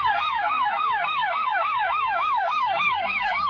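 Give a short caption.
Fire truck sirens.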